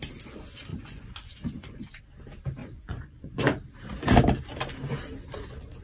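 Handling noises at a workbench: scattered knocks, taps and rustles as objects are moved about, with two louder thuds about three and four seconds in.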